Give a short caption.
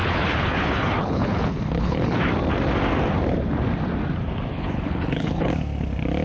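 Suzuki DR-Z125L dirt bike's single-cylinder four-stroke engine running under way, its note rising and falling in pitch over and over as the throttle is worked.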